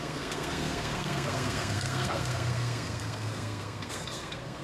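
Wooden chopsticks clicking and scraping against a bowl while rice is shovelled in and eaten, with one sharper click about two seconds in. A low hum runs underneath and swells in the middle.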